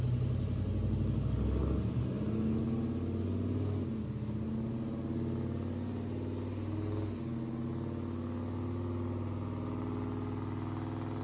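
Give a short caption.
Turbocharged LS V8 in a pickup truck starting up: a brief crank.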